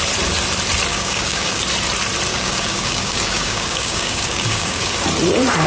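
Spiced onion, ginger, garlic and tomato paste sizzling and bubbling steadily in hot mustard oil in a kadai, while salt trickles into it.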